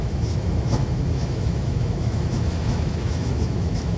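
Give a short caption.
Pencil strokes scratching faintly on paper as a sketch is drawn and shaded, over a low steady hum.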